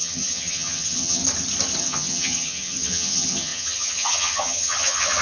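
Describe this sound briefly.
Kitchen tap running into a stainless steel sink while pots are rinsed under it, with a few light knocks of metal.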